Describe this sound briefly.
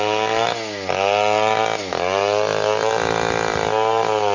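Stihl chainsaw ripping lengthwise through a mahogany log, running at high revs under load. Its pitch dips briefly and recovers several times.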